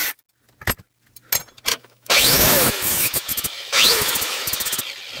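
An angle grinder's cut-off disc cutting stainless-steel cutlery stops abruptly just after the start. Then come a few light clinks and two longer scraping rubs, with a faint squeal, as metal cutlery pieces are handled and slid across the steel workbench.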